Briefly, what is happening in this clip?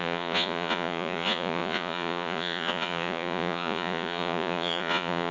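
Caged canaries chirping and twittering in many short, high calls, over a low steady hum.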